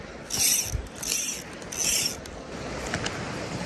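Fly line being stripped in by hand through the rod guides: three short hissing pulls in a steady rhythm, with a soft low thump about a second in.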